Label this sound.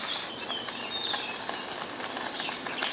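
bicycle tyres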